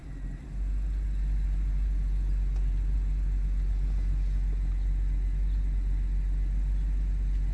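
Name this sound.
car engine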